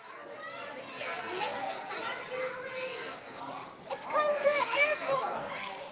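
A crowd of young children talking and calling out over one another, fading in at the start. A few high voices rise louder about four seconds in.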